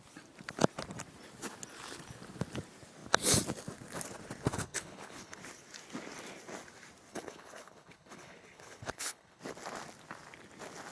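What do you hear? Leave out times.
Footsteps of a person walking over a dry forest floor strewn with pine needles, twigs and dead branches: an irregular run of crunches and snaps.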